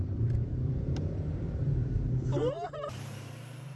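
Car engines revving hard at a drag-race start, heard from inside one of the cars, the engine note climbing in pitch for about three seconds. A brief yelp-like sound comes near the end of that, then the sound cuts abruptly to a quieter, steadier engine noise.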